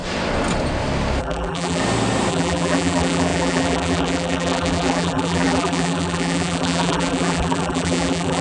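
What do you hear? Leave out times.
Plasser & Theurer Dynamic Stopfexpress 09-4X track tamping machine at work: a steady engine drone under a broad mechanical noise.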